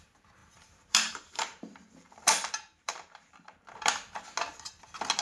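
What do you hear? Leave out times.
A sandwich maker's ribbed non-stick grill plate being set down over the heating coil and pressed into its plastic housing to lock in place: about a dozen irregular clicks and knocks of plate against housing.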